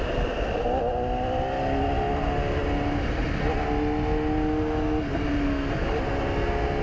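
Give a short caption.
BMW S1000RR's inline-four engine running on the move, its note rising and falling several times with the throttle, under heavy wind rumble on the microphone.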